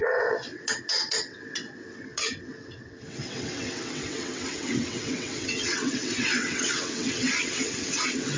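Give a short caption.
Metal spatula clinking and scraping against a pan while chicken pieces with onion and tomato are stirred.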